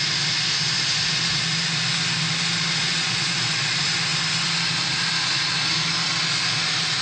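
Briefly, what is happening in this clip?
Private jet's twin rear-mounted turbofan engines running at taxi idle: a steady roar with a high whine, growing slightly louder as the jet draws near and stops. Heard from inside a vehicle on the ramp.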